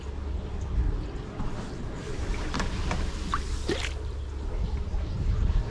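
Push broom shoving floodwater across a concrete floor, the water splashing and swishing ahead of the broom head, with a few sharp knocks over a steady low rumble.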